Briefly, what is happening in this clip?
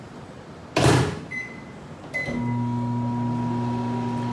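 Microwave oven door shut with a loud knock, two short keypad beeps.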